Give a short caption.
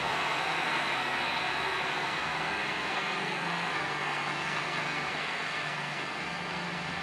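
DB Class 218 diesel-hydraulic locomotive's V12 diesel running under load as it hauls double-deck coaches away, the engine and the rolling of the coach wheels fading steadily.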